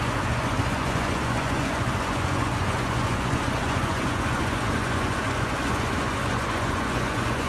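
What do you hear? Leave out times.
Rice threshing machine running steadily, its drum whirring and rattling as bundles of rice stalks are fed in, over a constant low engine hum.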